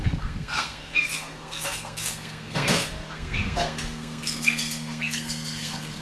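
Light clicks and clinks of small screws and plastic parts being picked up and handled on a plastic-covered table, with a few short high chirps or squeaks among them.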